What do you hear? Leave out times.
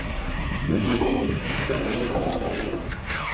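Wind and choppy sea rushing past a small sailboat under way in a strong breeze.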